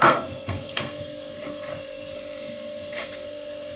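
A sharp metal clank of cookware about a quarter second in, then a few light taps and scrapes of a spoon stirring sauce in a frying pan, over a steady electrical hum.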